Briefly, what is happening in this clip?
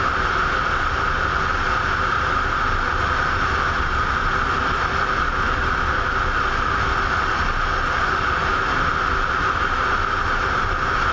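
Ducati motorcycle cruising at a steady road speed: wind rush over a helmet-mounted camera mixed with the engine's running drone, even throughout without any revving up or down.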